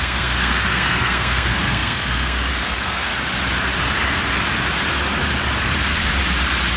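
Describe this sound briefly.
Heavy rain pouring down in a steady, even hiss, with a steady low rumble beneath it.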